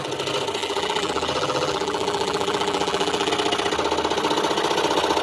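Axminster Trade Series EX-16 scroll saw switched on just after the start and running steadily, its blade stroking up and down in a fast, even rhythm.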